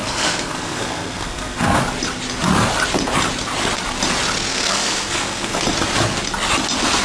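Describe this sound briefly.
A fabric pet bed being tipped and dragged across the floor.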